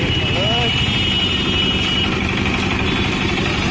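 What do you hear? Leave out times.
Busy market-street traffic: motorcycle and auto-rickshaw engines running and idling close by, with people's voices over them.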